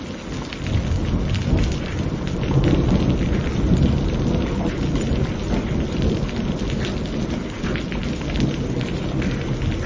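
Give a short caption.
Steady rain falling.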